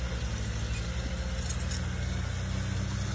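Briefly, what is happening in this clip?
Crawler bulldozer's diesel engine running steadily at working revs while pushing dirt.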